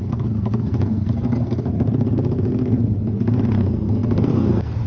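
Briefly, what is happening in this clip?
Engine of a Honda 300 cc drag-racing motorcycle running at a fast idle, its pitch rising and falling slightly as the throttle is worked.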